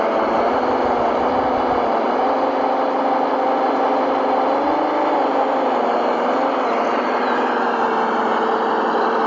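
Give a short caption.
Radio-controlled model heavy truck running, a steady engine-like drone whose pitch rises and dips slightly several times as the throttle changes.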